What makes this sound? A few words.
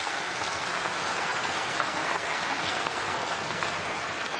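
applause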